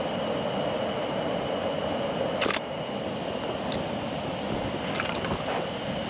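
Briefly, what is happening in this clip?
Steady rush of a waterfall.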